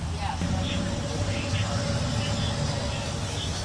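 School bus engine and road noise heard from inside the cabin: a steady low rumble with a faint steady tone above it for most of the time.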